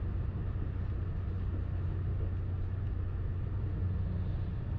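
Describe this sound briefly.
Steady low rumble and rolling noise of a commuter rail coach running at speed, heard from inside the passenger cabin.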